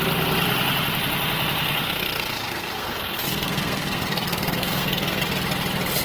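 John Deere 5105 tractor's three-cylinder diesel engine running steadily while the tractor strains with a loaded sand trailer, its rear wheels dug into sand. The engine note dips about two and a half seconds in and then picks up again.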